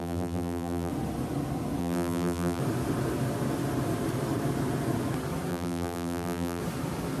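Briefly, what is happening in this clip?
Jigokudani hot-spring geyser spouting: a steady rushing hiss of a jet of hot water and steam.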